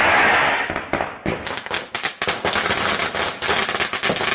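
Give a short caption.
Fireworks going off.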